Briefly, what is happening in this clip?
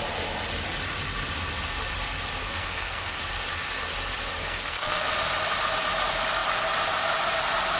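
Dishes and metal clinking several times as a pot is pulled out of a wire dish rack.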